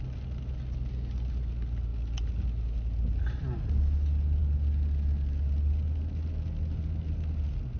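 Low, steady rumble of a car driving, heard from inside the cabin, growing heavier from about four seconds in. There is a single sharp click about two seconds in.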